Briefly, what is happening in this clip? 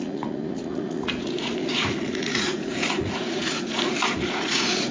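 Knife scraping along a plastic cutting board as it is worked between the skin and the flesh of a snakehead fillet, with irregular short scrapes and wet clicks of the skin and meat. A steady low hum runs underneath.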